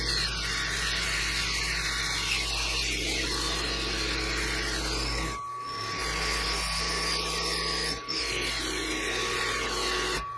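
Benchtop mill-drill running with an end mill, held in an R-8 collet, cutting a metal block: a steady motor hum and a cutting noise. The cut eases off briefly about five and a half seconds in and again at about eight and a half, then stops near the end, leaving only the quieter hum of the spindle running free.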